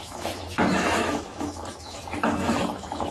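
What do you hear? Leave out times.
Wooden spatula stirring thin curry gravy in a kadai: soft liquid sloshing and scraping, about four strokes.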